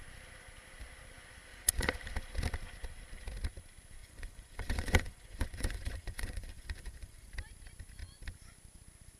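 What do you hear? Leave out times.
Mountain bike rolling down a bumpy dirt trail, heard close up from a camera mounted on the bike: a steady low rumble of tyres and wind, with scattered sharp clicks and knocks as the bike rattles over bumps.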